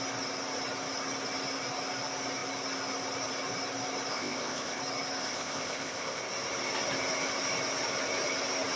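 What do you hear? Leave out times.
Metal lathe running.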